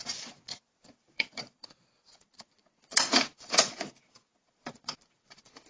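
Scattered small clicks and taps of a 3D-printed plastic filament-monitor mount being handled and fitted onto a 3D printer's back panel, with two louder knocks a little over three seconds in and denser handling noise near the end.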